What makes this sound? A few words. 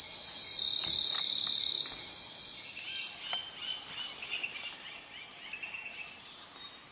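insects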